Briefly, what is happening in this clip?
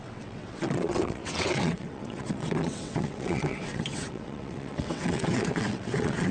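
Steady hum of an idling car heard inside the cabin.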